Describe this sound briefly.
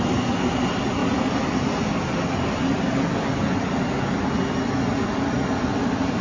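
Steady machinery hum from a powered-up WFL M35G millturn CNC turning center and its auxiliary units, with a low drone.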